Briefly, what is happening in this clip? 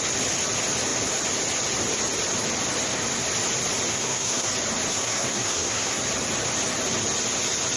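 Waste-clothing recycling machines running: the fibre-opening machines and their fibre-conveying fans make a steady rushing hiss.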